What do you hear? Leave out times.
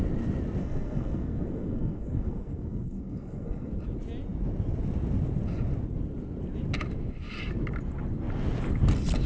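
Wind rushing over the camera microphone from a paraglider's airspeed in flight: a steady, loud low rumble of buffeting.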